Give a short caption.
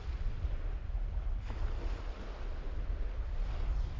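Small waves breaking and washing up onto a sandy beach, swelling and fading several times, with strong wind buffeting the microphone.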